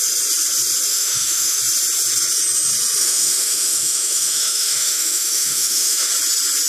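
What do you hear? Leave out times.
High-speed dental drill (handpiece) whining steadily in the mouth during a cavity filling, with the hiss of the suction tube underneath.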